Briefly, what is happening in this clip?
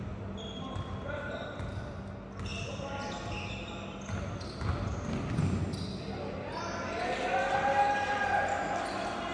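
Basketball game in an echoing gymnasium: a ball bouncing on the hardwood floor and sharp knocks, under indistinct voices of players and spectators. A faint steady low hum sits underneath.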